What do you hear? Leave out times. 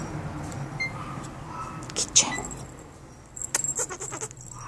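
Muffled background voices and room noise.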